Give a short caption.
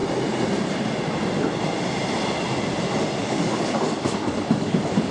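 A diesel-hauled container freight train passes close by at speed.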